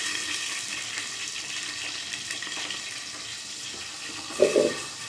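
Cooking oil sizzling steadily as stuffed green chillies fry in a lidded frying pan. A short, louder sound comes about four and a half seconds in.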